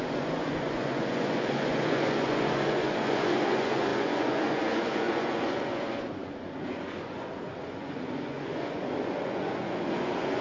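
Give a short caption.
Dirt-track classic race cars' engines running at speed as a pack laps the oval, the drone rising and falling as the cars go round.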